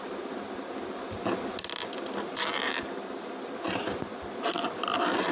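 Scratchy rustling and scraping from the phone being handled close to its microphone, in about six short bursts over a steady background hum.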